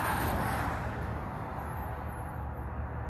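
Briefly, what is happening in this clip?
Steady low rumble of road vehicles.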